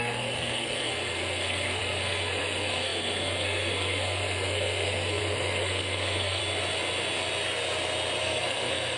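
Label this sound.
circular saw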